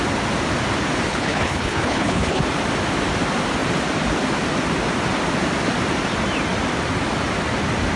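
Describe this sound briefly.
Fast, turbulent river rushing over rocks: a steady, even rush of water.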